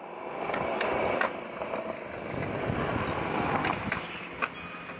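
Skateboard wheels rolling on concrete, a steady rumble with a few sharp clicks. About four seconds in, the board grinds along the top of a concrete ledge.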